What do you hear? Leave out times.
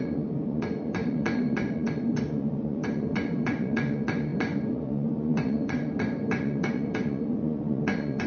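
Hand hammer striking red-hot steel bar stock on an anvil, in runs of quick ringing blows with short pauses between them. A steady low hum runs underneath.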